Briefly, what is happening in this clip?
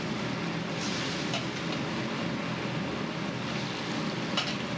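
Wok cooking: food sizzling in a steel wok over a gas burner's steady rush, with scattered sharp clinks of a metal ladle against the wok.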